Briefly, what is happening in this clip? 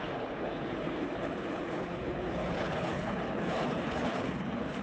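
Eurofighter Typhoon's twin jet engines giving a loud, steady jet noise during a display pass.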